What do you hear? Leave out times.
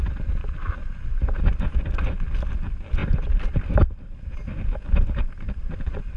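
Mountain bike riding fast down a dirt forest trail, heard through the camera's microphone: a steady low rumble of wind on the mic and tyres on dirt, with frequent clicks and knocks as the bike jolts over roots and rocks.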